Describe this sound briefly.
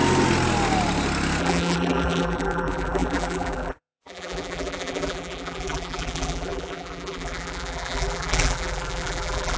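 Tractor engine running steadily.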